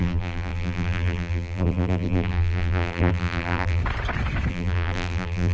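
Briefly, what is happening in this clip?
Mountain bike descending a rough dirt singletrack, its tyres, frame and drivetrain rattling over stones and roots in a stream of short knocks, under steady loud wind buffeting on the camera microphone.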